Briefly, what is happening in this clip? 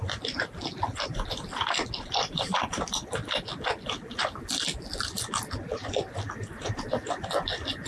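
Close-miked eating: a person chewing and biting mouthfuls of spicy duck curry and rice eaten by hand, with many short, sharp, irregular mouth clicks and occasional crunches.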